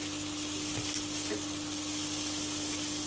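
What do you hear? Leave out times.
Oat fritter batter sizzling faintly as spoonfuls are laid into a dry, oil-free pancake pan, with scattered light clicks of a spoon against the glass bowl and pan. A steady hum sits under it.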